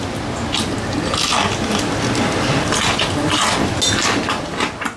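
Crispy flour-breaded fried chicken crust crunching faintly as a piece is squeezed and broken by hand, a few soft crackles.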